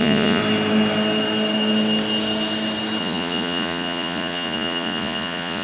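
An engine running steadily, a drone with several steady tones and a high steady whine; two of the tones fade out a little past halfway, and the drone eases slightly in loudness.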